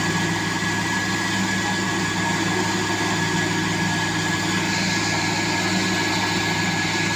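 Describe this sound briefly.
Concrete mixer truck's diesel engine running steadily while the drum discharges concrete down the chute, with a steady high whine over the engine's low hum.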